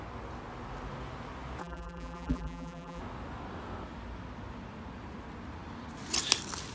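Crunching and crackling of broken glass and debris underfoot: a quick cluster of sharp crunches near the end, over steady low background noise with a couple of faint clicks earlier.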